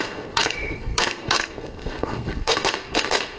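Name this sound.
gunshot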